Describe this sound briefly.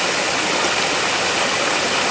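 Shallow spring stream running over travertine rock, a steady rush of water.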